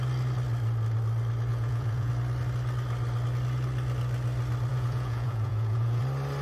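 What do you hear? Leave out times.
Snowmobile engine running at low speed while towing a snow tube, its pitch rising and falling a few times as the throttle is eased on and off.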